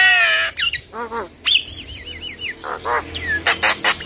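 Javan myna singing a varied, chattering run: a harsh rasping note at the start, then chirps and a quick series of short up-and-down whistled notes, followed by more sharp calls.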